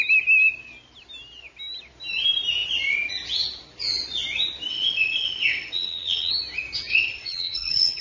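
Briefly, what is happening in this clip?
Oriental magpie-robin singing loudly in bouts of varied whistled notes and fast rattling trills.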